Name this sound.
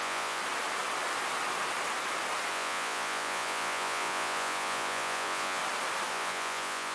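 rushing noise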